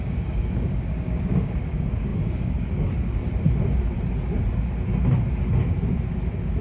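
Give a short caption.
Steady, loud low rumble of a vehicle travelling at speed, heard from inside it, with uneven low buffeting on the microphone.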